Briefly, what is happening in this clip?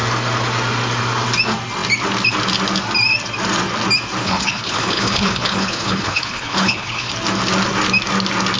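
Electric motor of an automatic copper wire stripper running with a steady hum.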